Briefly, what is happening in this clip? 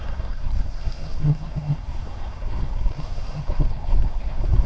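A chorus of insects giving a steady high-pitched buzz, over an uneven low rumble.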